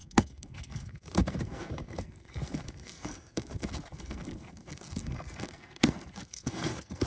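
A utility knife slitting the packing tape on a cardboard shipping box: tape tearing and cardboard rustling, with scattered sharp clicks and taps as the blade and flaps catch.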